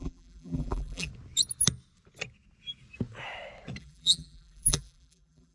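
Lever of a blue yard hydrant being worked up and down: a string of sharp metal clicks and clanks with squeaks, and a short hiss about three and a half seconds in. The hydrant gives no water; it isn't working.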